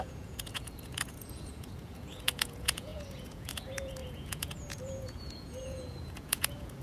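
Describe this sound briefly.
Gray squirrel gnawing dried corn kernels: irregular sharp crunching clicks, some in quick little clusters. Faint short bird chirps sound in the background.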